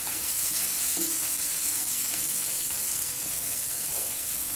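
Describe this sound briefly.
Chopped onions sizzling in hot oil in a frying pan, stirred with a wooden spatula.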